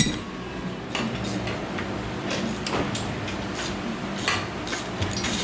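Ratchet and wrench clicking and clinking on the carburetor's hold-down nuts as the carburetor is unbolted from the engine, with irregular sharp metal taps over a low steady hum.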